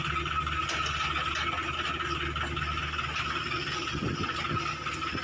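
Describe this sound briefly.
Heavy diesel machinery running steadily at a distance, a constant low engine hum with a thin steady whine, plus a few faint clanks.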